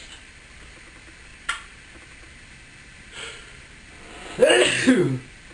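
Timneh African grey parrot making a human-like throat-clearing noise: a few soft raspy huffs and a sharp click, then a loud raspy throat-clear falling in pitch near the end.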